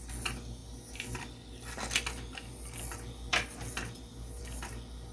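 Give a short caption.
3D-printed plastic claw-foot walker robot toy, driven by a small N20 gear motor, walking on a wooden desk.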